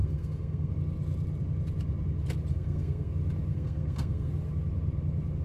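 Steady low rumble of a heavy downpour on the truck cab, with a few light clicks of parts being handled at the steering column.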